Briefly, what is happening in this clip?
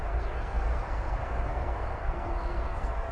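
Outdoor background.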